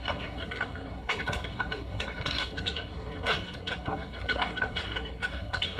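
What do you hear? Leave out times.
Light, irregular metal clicks and clinks as a lawnmower muffler and its exhaust bolts are handled and fitted against a Tecumseh engine by hand.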